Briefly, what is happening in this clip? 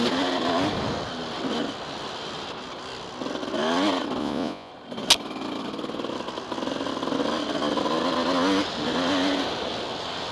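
Suzuki RM250's single-cylinder two-stroke engine revving hard and backing off again and again while the motocross bike is ridden.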